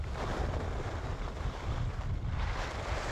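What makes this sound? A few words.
skis on snow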